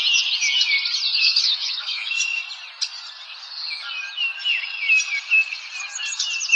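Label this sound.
birds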